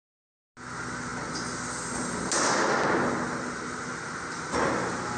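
Orwak Power 3820 vertical baler with a steady hum, broken by two loud metal bangs about two seconds apart. The first bang is the louder and rings out for about a second.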